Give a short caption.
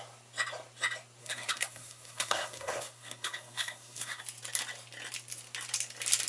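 Dressmaking shears cutting through stretch interfacing with a paper pattern pinned on, a run of irregularly spaced snips and scraping of the blades along the table.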